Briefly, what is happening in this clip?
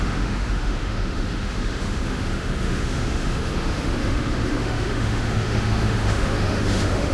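Busy city street traffic: cars and buses passing close by.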